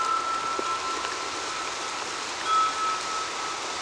Aglona, Latvia, chimes on Christs Mount
The chimes on The King's Hill of Christ, near Aglona, Latvia
Latgale, Latvija, 30 July 2020